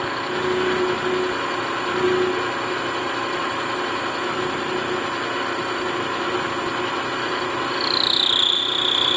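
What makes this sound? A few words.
milling machine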